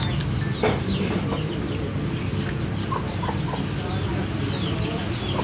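Chickens clucking and peeping, with short, falling high chirps repeating throughout and a few lower clucks in the middle. A single knock about half a second in.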